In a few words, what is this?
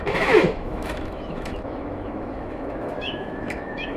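birds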